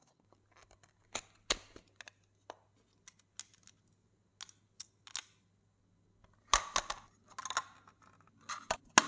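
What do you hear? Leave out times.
Cube packaging being opened.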